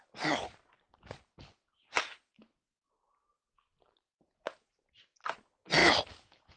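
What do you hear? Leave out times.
Close handling noise from a person moving about.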